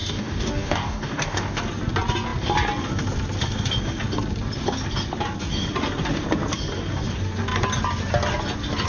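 Empty cans and bottles clattering and clinking in a dense, irregular stream as they are fed through a container-deposit reverse vending machine, over the machine's steady low motor hum.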